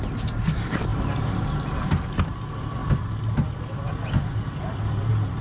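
Twin 200 hp Yamaha four-stroke outboard motors running, a steady low drone, with occasional short knocks.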